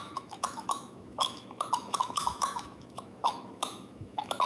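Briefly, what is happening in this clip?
A person calling a cat with mouth noises.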